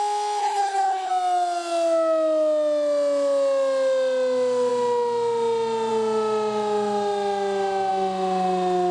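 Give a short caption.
Sterling M-10 electromechanical warning siren on a test run.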